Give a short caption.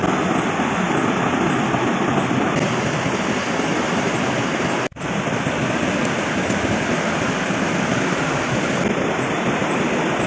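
Steady rushing noise of flowing water.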